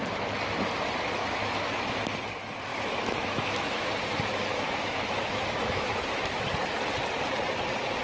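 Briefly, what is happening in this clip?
Heavy rain pouring onto a paved street and roundabout, a loud steady hiss.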